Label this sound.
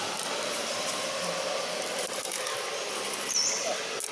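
vehicle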